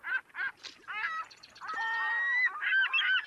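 Birds calling: a run of short calls about three a second, a longer held call near the middle, then several birds calling over each other toward the end.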